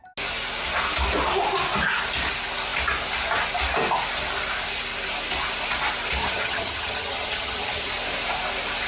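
Water running steadily into a bathtub as it fills, with intermittent small splashes from a toddler's hands in the shallow water during the first few seconds.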